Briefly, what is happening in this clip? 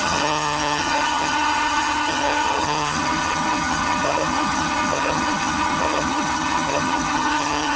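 Small CNC router's spindle motor running with a steady high whine as a fine V-bit isolation-mills a double-sided copper-clad PCB. Under it a lower hum from the axis drives keeps stopping, starting and changing pitch as the table moves.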